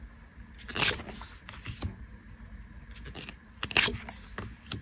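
Tarot cards being slid one at a time off the top of a handheld Modern Love Tarot deck, each a short papery scrape, with the loudest about a second in and about four seconds in and lighter handling rustles between.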